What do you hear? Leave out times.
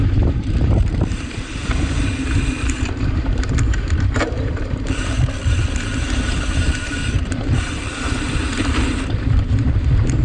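Wind rumbling on a microphone riding along on a cyclocross bike at race speed, with frequent rattles and knocks from the bike over rough ground. A brighter hiss swells and fades a few times.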